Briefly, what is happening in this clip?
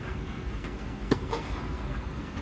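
Tennis rally on a clay court.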